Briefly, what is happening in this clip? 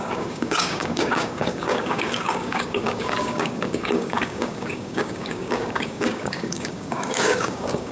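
Close-miked chewing of grilled Korean beef with green onion kimchi.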